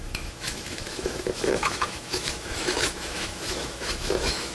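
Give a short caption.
Irregular light metallic clicks and scrapes as a hand tool presses a carpet edge down into a metal carpet transition strip.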